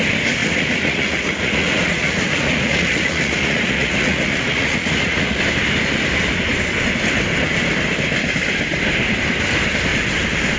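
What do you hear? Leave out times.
Freight train of railway tank wagons rolling past close by: a steady loud rumble with the wheels clattering over the rail joints and a steady high ringing above it.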